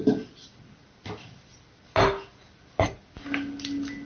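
A few soft clicks and knocks of dishes being handled on a table, the sharpest about two seconds in, with a faint low steady tone near the end.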